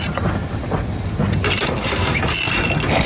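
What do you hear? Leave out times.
Light clinking, rustling and crackling as a gloved hand works at a wood fire in a folding metal fire grill under a hanging pot.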